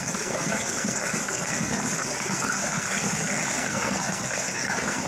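Steady rush of a small waterfall: a creek trickling down a narrow gully in a cliff.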